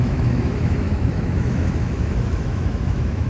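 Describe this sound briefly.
Steady street traffic noise: a continuous low rumble of motor engines passing by.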